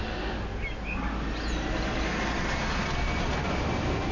Sao Goncalo, levada towards Camacha - entrance to animal barn
at the entrance to unsettling animal barn. it sounded as if all evil was breaking loose inside.
Portugal, 6 May 2015, ~14:00